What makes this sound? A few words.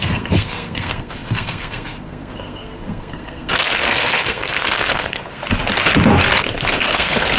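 noodle machine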